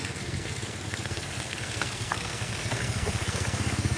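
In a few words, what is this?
engine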